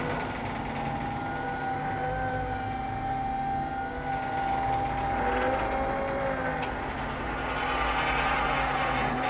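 Motorized wooden lift running with a steady mechanical whirring hum, stopping with a sharp clunk near the end.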